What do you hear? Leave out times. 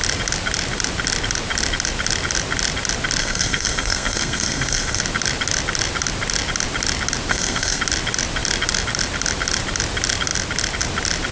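Steady, fast, even ticking and scratching, picked up underwater while a fishing lure is towed through the water.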